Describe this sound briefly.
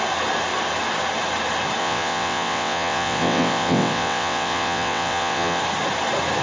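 KitchenAid Artisan stand mixer running steadily, its whisk beating powdered whipped-cream mix with ice water into chantilly: an even, unchanging motor whine.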